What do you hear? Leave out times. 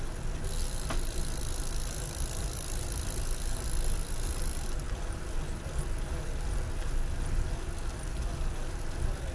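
Steady wind rumble on the microphone of a handlebar-mounted camera on a moving bicycle, mixed with the noise of riding on paved trail.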